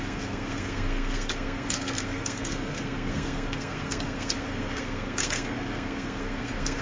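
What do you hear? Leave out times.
Trading cards and plastic card holders being handled: scattered small clicks, taps and slides as cards are sorted and put into top loaders, over a steady low hum.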